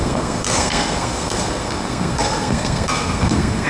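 Several short, sharp taps and clicks at irregular intervals, about seven in all, over a steady faint background hum.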